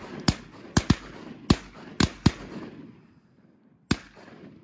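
Several duck hunters' shotguns firing a rapid volley at a passing flock of ducks: about seven sharp shots in the first two and a half seconds, two of them almost together, then one last shot about four seconds in. Each shot is followed by a rolling echo.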